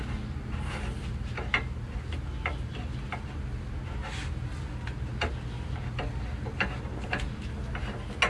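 Scattered light clicks and taps, irregular and unevenly spaced, from a kitten playing with a fabric strap on a tile floor, over a low steady background hum.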